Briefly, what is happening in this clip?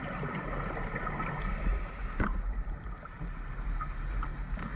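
Underwater sound picked up through a diver's camera housing: the steady hum of a boat engine carried through the water, with a few sharp knocks.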